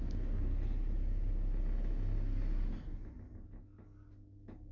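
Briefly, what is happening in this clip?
A 1992-built apartment-block lift travelling between floors: a steady low hum and rumble from the moving car.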